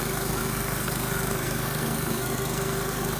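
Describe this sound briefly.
Small gasoline engine of a Clarke portable bandsaw mill running steadily under load while its band blade saws lengthwise through a white pine log.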